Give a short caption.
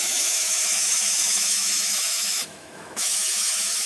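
Single-shaft adhesive tape roll cutting machine: its circular blade slicing through a spinning jumbo tape roll with a steady high hiss over a motor hum.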